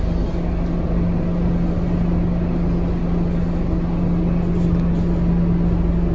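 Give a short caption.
Scania K230UB city bus's diesel engine running with a steady low hum and rumble, heard from inside the passenger cabin.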